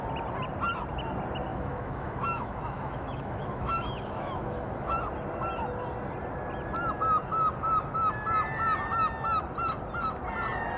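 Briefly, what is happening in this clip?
Birds calling with short, repeated calls over a steady background rush.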